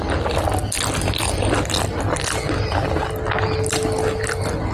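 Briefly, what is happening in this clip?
A person eating a rice-and-curry meal by hand: chewing.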